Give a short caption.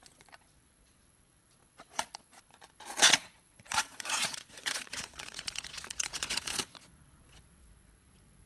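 A few light clicks.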